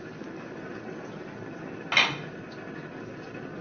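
Meat and sauce simmering steadily in a steel wok, with one sharp, ringing clink of kitchenware against metal about halfway through.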